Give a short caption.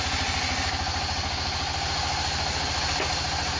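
Sawmill band saw running steadily as a plank of rain tree wood is fed through the blade.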